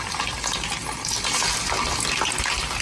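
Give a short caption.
Whole sparrows deep-frying in hot oil in a steel wok.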